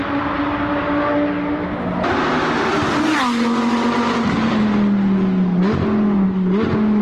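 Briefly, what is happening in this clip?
Audi R8 LMS GT2 race car's 5.2-litre V10 running at speed.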